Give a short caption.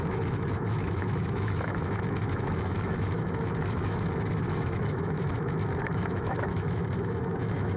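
Steady wind rush and road rumble on the microphone of a loosely mounted action camera on a bicycle coasting down a mountain road.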